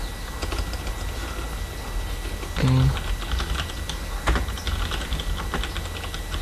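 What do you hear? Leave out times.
Typing on a computer keyboard: irregular keystroke clicks as a terminal command is entered.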